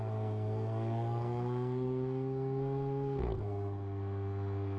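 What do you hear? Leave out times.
Exhaust of an Audi S3 8V facelift's turbocharged 2.0-litre four-cylinder with the resonators deleted, heard right at the rear bumper. The revs climb under acceleration and fall sharply at each gear change, over and over.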